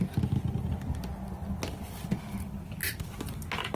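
Wire cutters snipping small electrical wires, with light clicks of the wires and tools being handled; one sharp snip a little under three seconds in and a quick run of clicks near the end.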